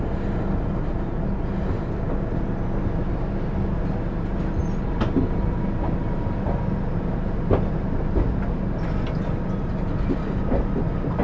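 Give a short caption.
A passenger train running along the track, heard from on board: a steady low rumble of wheels on rail with irregular clicks and knocks from the wheels over rail joints.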